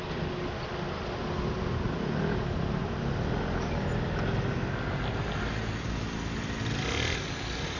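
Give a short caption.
City street traffic at a busy crossing: a steady low rumble of vehicles and road noise.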